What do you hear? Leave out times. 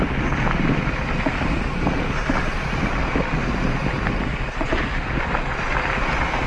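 Wind rushing over a helmet-mounted action camera's microphone while mountain biking, with the tyres rolling over a rough dirt and gravel track and the bike rattling in frequent short knocks.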